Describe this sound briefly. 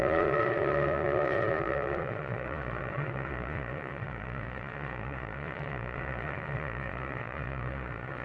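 Steam locomotive running.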